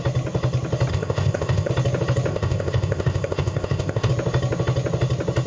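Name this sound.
steam engine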